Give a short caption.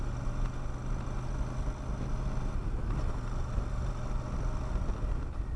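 Royal Enfield Super Meteor 650's parallel-twin engine running at a steady cruise on the move, under an even rush of wind and road noise.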